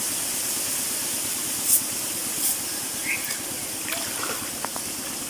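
Water splashing and dripping as a mesh fish trap is lifted and shaken out in shallow water, over a steady rushing background, with a few sharp knocks and clicks in the second half.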